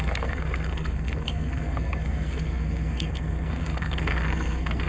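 Fishing boat's engine running steadily with a low hum, with a few light clicks and taps from tackle being handled, most of them in the first three seconds.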